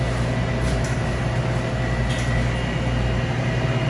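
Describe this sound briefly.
Steady low machine hum.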